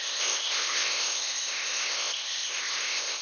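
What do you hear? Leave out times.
Power grinder working a leaf-spring steel sword blade.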